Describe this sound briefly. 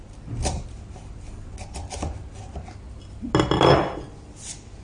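A bench chisel pares thin shavings from a hinge recess in hardwood with a few soft scrapes.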